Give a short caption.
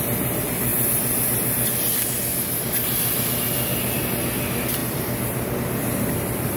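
Grey Expandothane liquid roof coating sprayed from a hose-fed spray gun: a steady hiss over a continuous machine hum from the spraying rig.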